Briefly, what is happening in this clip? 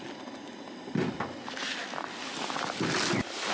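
Footsteps crunching on packed snow, a few uneven steps.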